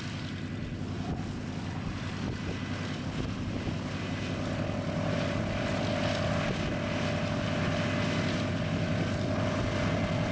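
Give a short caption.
Douglas DC-3 Dakota's two radial piston engines running on the ground with propellers turning: a steady, throbbing engine note whose loudness rises and falls a little.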